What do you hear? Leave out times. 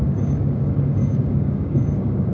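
Steady road and engine noise inside a car's cabin at highway speed, a low even rumble.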